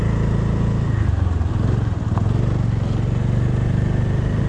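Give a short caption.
Honda scooter's small single-cylinder four-stroke engine running as it is ridden.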